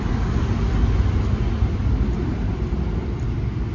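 Steady low background rumble, with a few faint small ticks as electrical wires are twisted onto a plug.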